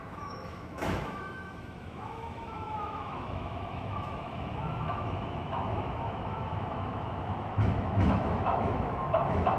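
Keio 1000-series electric train pulling out of the platform, its running noise slowly building. A sharp click comes about half a second in, and a run of clattering wheel knocks over the rails and points comes in the last two seconds.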